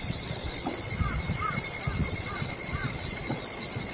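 Steady high-pitched drone of insects, with a bird giving a run of about five short, arched calls about a second in.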